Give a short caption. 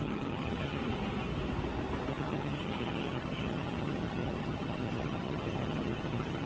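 Electric honey extractor running steadily at low speed, its basket spinning uncapped frames of honeycomb.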